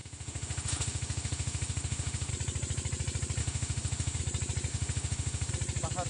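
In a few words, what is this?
power drill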